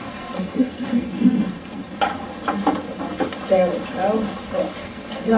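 Paper pages of a Bible being leafed through, a soft rustle with a few light ticks about two to three and a half seconds in. A faint voice murmurs in the second half.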